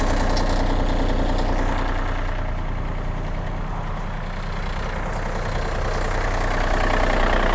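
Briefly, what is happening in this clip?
John Deere 2032R compact tractor's three-cylinder diesel engine idling.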